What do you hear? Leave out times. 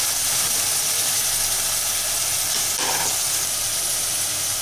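Freshly added tomato and dried red chilli paste sizzling in hot oil with sautéed capsicum in a kadai, stirred with a wooden spatula.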